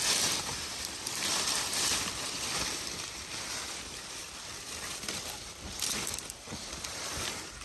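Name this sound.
rustling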